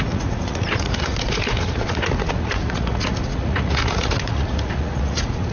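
Crunchy corn snack chips being bitten and chewed: soft, irregular crunches and crackles, a few each second.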